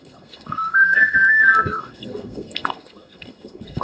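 A whistle playing a short run of notes, stepping up in pitch and back down over about a second, with faint scattered clicks around it.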